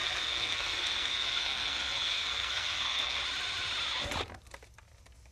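Cordless drill with a 3/16-inch bit running at speed, boring into the head of a structural pop rivet: a steady high whine with metal-cutting grind. It stops abruptly about four seconds in, as the rivet head comes off.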